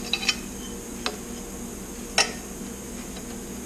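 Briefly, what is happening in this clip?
Light metallic clicks and clinks, about a dozen scattered irregularly, some with a short ring, as an exhaust pipe and its flange are fitted up against an aircraft engine's cylinder.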